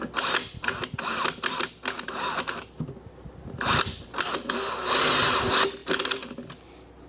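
Clicks and clatter of screws and a metal bar drawer pull being handled and fitted against a wooden drawer front, then a cordless drill briefly driving screws through the drawer into the handle, about four and a half seconds in.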